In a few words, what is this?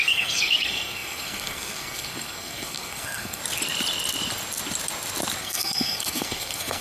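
horse hooves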